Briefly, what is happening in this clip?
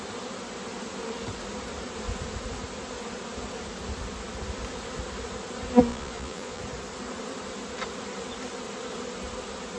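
Honeybees humming steadily from an open hive full of bees, with a few brief sharp sounds.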